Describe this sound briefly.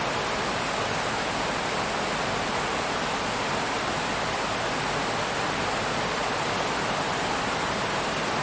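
Steady rain falling, an even hiss that doesn't change in strength.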